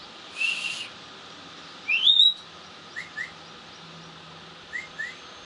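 African grey parrot whistling and calling: a falling whistle at the start, a short harsh call about a second later, a rising whistle near the middle, then two pairs of short chirps. A few sharp clicks near the end.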